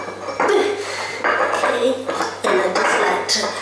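Ceramic teacup clinking and scraping against its saucer as it is handled, in several separate knocks.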